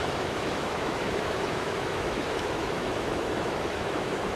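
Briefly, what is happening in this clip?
Floodwater running through a flooded hardwood bottom, a steady rushing wash.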